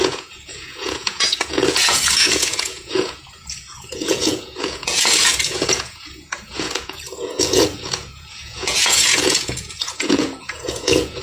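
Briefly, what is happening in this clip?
Close-up eating sounds of ice chunks from a stainless steel pot: a metal spoon clinking and scraping against the pot.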